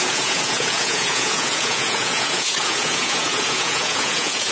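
Shallow forest stream running over leaves, sticks and stones: a steady rush of water. Two brief sharp clicks sound through it, one a little under three seconds in and a fainter one near the end.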